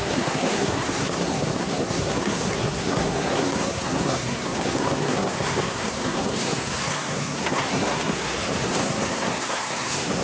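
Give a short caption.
Wind buffeting the microphone over the rush of water along a moving yacht's hull, with a faint steady low hum underneath.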